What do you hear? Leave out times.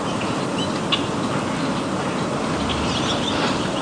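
Small birds at a feeder giving short, high chirps and call notes, scattered several times, over a steady background hiss.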